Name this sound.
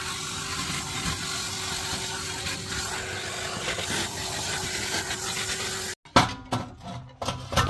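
vacuum cleaner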